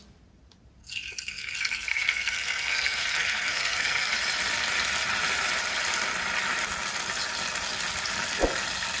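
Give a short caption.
Jalebi batter piped into hot oil in a frying pan, sizzling steadily.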